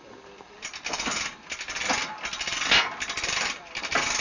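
Metal ratchet clicking rapidly in repeated bursts, four or five strokes of about half a second to a second each, from the hoist rigging on a pipe tripod set over a mine shaft.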